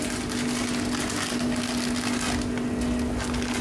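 Plastic bag of dry noodles crinkling and rustling in the hands as the noodles are shaken out over the pot, with clusters of crackling about one and a half seconds in and again near the end. A steady low hum runs underneath.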